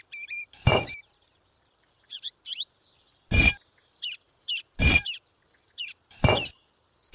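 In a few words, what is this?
clay bricks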